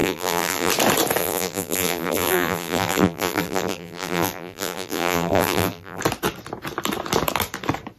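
Foil-lined plastic potato chip bag crinkling and tearing as it is pulled open by hand, loudest about one and a half seconds in, then thinning to scattered rustles.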